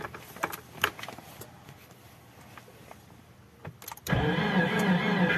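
A few light clicks, then a quiet spell. About four seconds in, the starter begins cranking the 2008 Subaru Impreza's flat-four boxer engine in a −30 °C cold start, and the engine has not yet caught.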